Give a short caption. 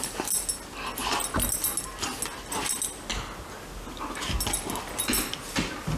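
A golden retriever's soft, irregular play noises, mixed with scuffling and scratchy clicks of paws and claws as it wrestles with a kitten.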